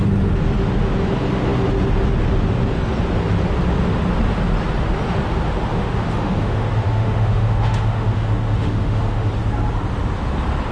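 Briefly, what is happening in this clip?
City street traffic: a steady low rumble of car and truck engines.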